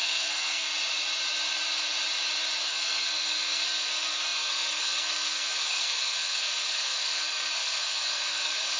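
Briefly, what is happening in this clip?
Heat gun set to high, blowing a steady rush of hot air through a homemade reduced-diameter tube nozzle to desolder a small component from a laptop logic board.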